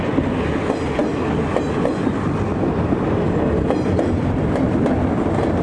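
Passenger train crossing a steel girder bridge overhead, its wheels clattering over the rails with a steady rumble; a diesel locomotive at the rear passes midway, and the clatter eases slightly near the end as the train clears the bridge.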